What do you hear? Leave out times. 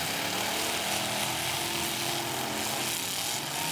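Several demolition derby cars' engines revving hard together, their pitch rising and falling over and over as the cars push and ram one another.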